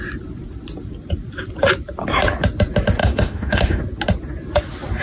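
White plastic fork clicking and scraping against the rims and sides of plastic tubs as it digs out thick Sulfur8 hair grease: a quick run of small irregular clicks, coming thickest in the middle and again near the end.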